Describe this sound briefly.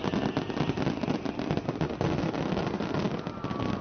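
A fireworks barrage: many aerial shells bursting in rapid succession, with a dense crackle of sharp reports.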